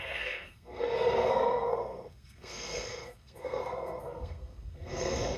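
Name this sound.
breathing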